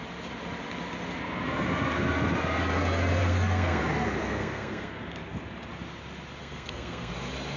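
A road vehicle passing by, growing louder to a peak about three and a half seconds in and then fading away.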